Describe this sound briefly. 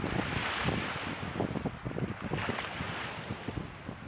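Gusty wind buffeting the microphone over the wash of small waves breaking against a rocky lakeshore.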